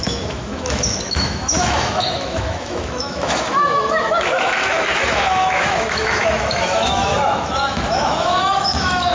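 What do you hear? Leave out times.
Basketball bouncing on a hardwood gym floor during play, with players and spectators calling out, echoing in the hall.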